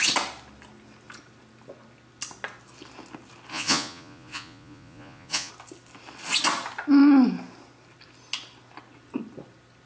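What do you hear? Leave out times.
Close-up eating sounds from a seafood boil: scattered sharp cracks and snaps of crab shell with wet chewing.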